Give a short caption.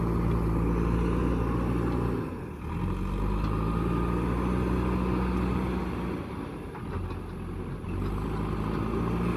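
A JCB backhoe loader's diesel engine working under load, its note swelling up and dropping back again and again as the front bucket pushes and lifts soil.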